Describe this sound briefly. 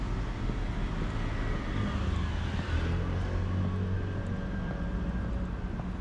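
Street traffic: a steady hum of road noise.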